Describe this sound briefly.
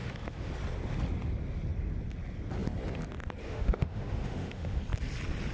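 Wind buffeting the microphone in a steady low rumble over the rush and splash of choppy sea water along the hull of a small sailboat under way at speed.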